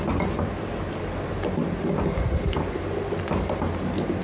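A spoon stirring hot, thickening milk in a steel pot, with light irregular clicks and scrapes of the spoon against the pot, over a low steady hum.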